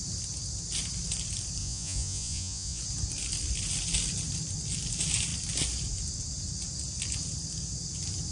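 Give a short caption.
Steady high-pitched chorus of insects such as crickets, with scattered soft rustles and clicks as hands handle soil and roots.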